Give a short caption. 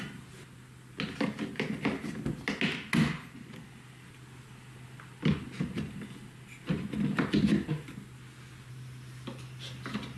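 Marble-run track pieces being handled and fitted onto blue plastic building-block towers.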